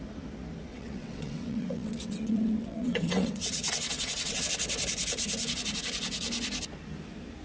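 Sandpaper rubbed by hand along the edge of a wooden board in fast back-and-forth strokes, about six a second, starting about three and a half seconds in and stopping abruptly some three seconds later.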